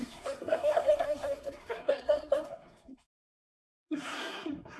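People giggling and laughing in quick, rhythmic pulses for about three seconds, then a pause and a shorter burst near the end.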